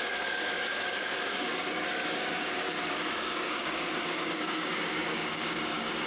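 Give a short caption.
iClebo Arte robot vacuum running in spot mode: a steady whir of its suction motor and brushes on a wooden floor, with a faint steady whine.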